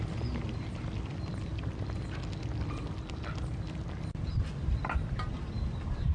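Fish stew simmering in a wok over a wood fire, with small pops and crackles. About four seconds in, a metal spoon knocks and scrapes against the wok a few times as the stew is ladled out.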